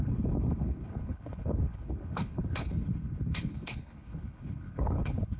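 Metal hand tool striking the top of a galvanised steel fence post: about half a dozen sharp metallic knocks with a short ring, in the second half.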